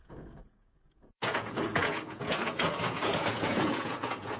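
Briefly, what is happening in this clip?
Heavy machinery's steel bucket working in a pile of large boulders.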